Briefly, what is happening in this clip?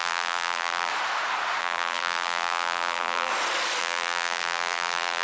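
Steady highway traffic noise: the tyres and engines of a long line of tow trucks and cars passing at speed make an even, unbroken rush.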